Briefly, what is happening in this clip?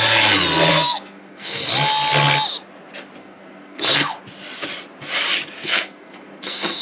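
Milwaukee orbital detail sander with 80-grit paper, sanding tear-out off plywood edges. It runs in bursts.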